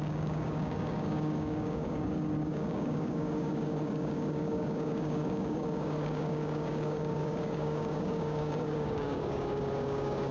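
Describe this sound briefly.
Electric motor and propeller of an E-flite Turbo Timber Evolution RC plane running at steady throttle.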